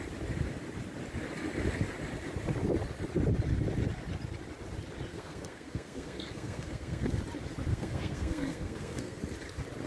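Wind buffeting the microphone in uneven gusts, a low rumble that swells strongest about two and a half to three and a half seconds in.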